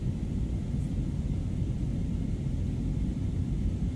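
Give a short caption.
Jet airliner cabin noise: the steady low din of the engines and the airflow over the fuselage, heard from a window seat, with no change throughout.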